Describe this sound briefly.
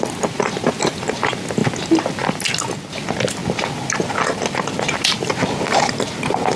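Close-up chewing and crunching of blue Uzbek clay mixed with cream, eaten by the spoonful: wet mouth sounds with many small, irregular crunches.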